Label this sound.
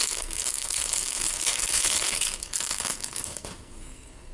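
plastic packaging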